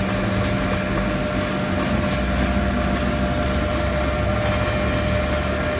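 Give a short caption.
Stick welding at about 200 A on a small ARC200 inverter welding machine: a steady machine hum with several held tones, a rumble and a faint crackle of the arc.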